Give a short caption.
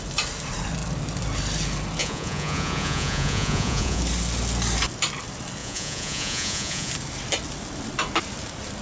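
Ground-beef hamburger patties sizzling on a steel flat-top griddle, with sharp clacks of metal utensils striking the plate now and then.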